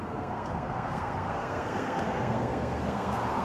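Road traffic: a motor vehicle's running noise growing steadily louder as it approaches.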